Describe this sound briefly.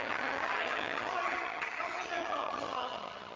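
Futsal ball being kicked and bouncing on a hard indoor court, the knocks echoing in a large sports hall, with talking going on throughout.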